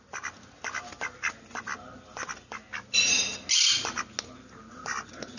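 Duck pecking and nibbling at a hand with its bill, a string of short sharp clicks, with one loud harsh call about two and a half seconds in that lasts about a second.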